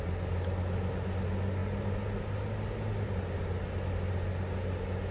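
Low, steady engine hum of a passing motor vehicle, fading out near the end, over a constant background rush.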